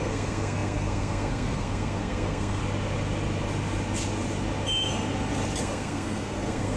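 Steady low machine hum, with a few light metallic clinks of stainless steel mixing bowls being handled; the loudest, briefly ringing clink comes about four and a half seconds in.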